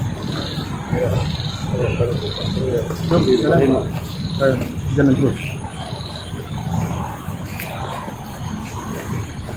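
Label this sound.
insects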